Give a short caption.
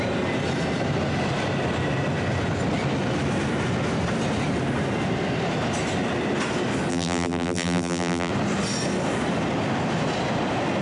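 Long freight train of boxcars and double-stack container well cars rolling past at speed: a loud, steady rumble with the wheels clattering over rail joints.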